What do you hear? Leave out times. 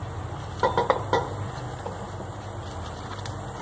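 Banana leaf being folded by hand into a parcel around the spiced quail.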